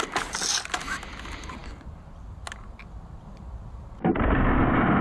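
ZWQ S100 Nerf sniper blaster being handled between shots: a few light clicks, then about four seconds in a loud rough scraping slide lasting about a second as it is primed for the next shot.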